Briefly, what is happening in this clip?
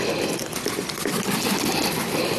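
Sulphur-crested cockatoos feeding from a metal frying pan of mixed seed: a dense, irregular run of small clicks and crunches as their beaks crack seed and knock against the pan.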